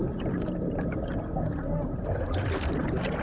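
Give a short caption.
A diver underwater, heard from the diver's position: a continuous rush of breathing and gurgling exhaust bubbles.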